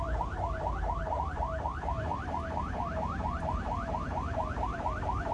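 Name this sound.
siren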